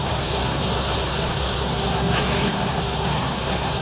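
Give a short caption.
A homemade stump grinder at work: its Honda GX390 single-cylinder engine runs steadily under load, driving an M1 Blueshark toothed wheel that chews into a hardwood stump, with a continuous hiss of wood chips spraying off the wheel.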